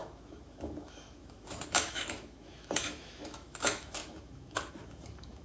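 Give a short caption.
Metal spoon stirring a thick, stiff peanut-butter-powder dough in a stainless steel bowl.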